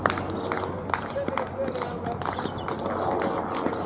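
Cricket fielders' distant shouts and calls, with a few sharp knocks scattered through.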